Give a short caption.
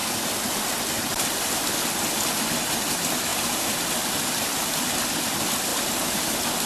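Small woodland brook spilling over a short drop: a steady, even rushing of water.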